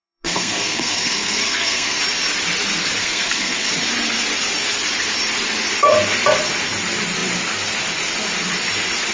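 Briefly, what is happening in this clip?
Food deep-frying in hot oil.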